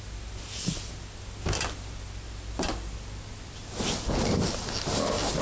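Three sharp knocks about a second apart, then a heavy thump and a run of rustling and knocking as a person scrambles onto a wooden-framed bed, its quilt and bedding rustling.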